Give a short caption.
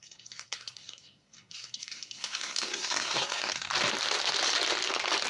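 Plastic courier mailer bag crinkling as it is handled and cut open with scissors. The sound comes in stretches broken by short pauses.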